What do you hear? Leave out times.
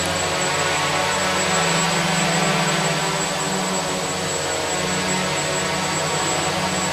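Small FPV quadcopter's motors and propellers buzzing steadily in flight, the pitch shifting a little as the throttle changes.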